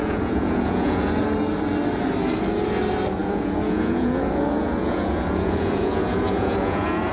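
A pack of World Superbike racing motorcycles passing at high revs, several engine notes overlapping and sliding up and down in pitch as the bikes go by.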